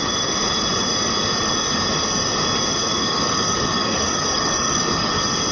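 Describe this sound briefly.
Rainforest cicadas droning in a dense, unbroken chorus: several steady, high, ringing tones layered over a hiss.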